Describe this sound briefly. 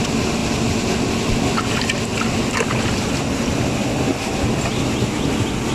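Water sloshing and splashing in an aluminium bowl as a whole plucked chicken is rubbed and washed by hand, over a steady trickle of water.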